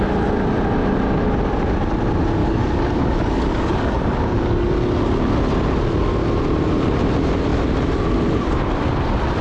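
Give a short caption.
Sodi SR5 rental go-kart engine running hard under racing load, heard onboard, its pitch rising and falling as the kart accelerates out of corners and brakes into them.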